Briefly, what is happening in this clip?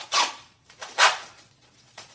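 Rustling as clothes are handled and sorted.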